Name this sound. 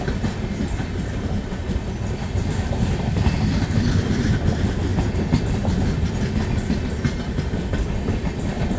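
train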